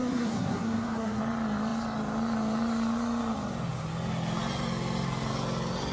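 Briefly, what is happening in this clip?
Engine of a pulling vehicle running hard under load.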